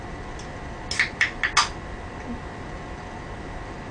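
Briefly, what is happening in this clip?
A drink can being handled and opened.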